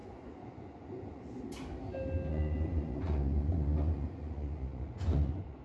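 Passenger doors of a Seibu 2000 series commuter train sliding, amid the train's rumble: a click about two seconds in, a brief steady tone, then a loud thud about five seconds in as the doors reach their stops.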